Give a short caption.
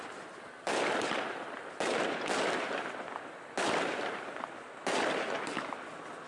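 Aerial fireworks bursting in a rapid, continuous string of sharp bangs, each trailing off in an echo.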